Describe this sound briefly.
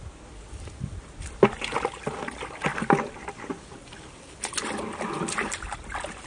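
Irregular splashing and sloshing of shallow, muddy water as feet wade through it and hands dig and grope in the mud.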